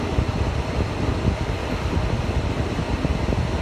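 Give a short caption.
Steady rumble and rush of a car's interior while it drives slowly, heaviest in the low end, with no change in pace or pitch.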